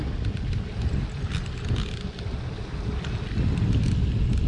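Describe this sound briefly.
Wind buffeting the microphone.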